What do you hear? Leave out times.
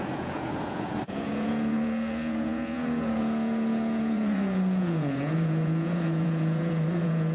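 Dodge Ram pickup's Cummins turbo-diesel pulling a sled at full throttle.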